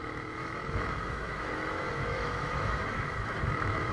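RKS150 motorcycle engine running under way with wind rushing over the camera's microphone. The engine note rises slowly as the bike gathers speed, and the low rush grows louder about a second in.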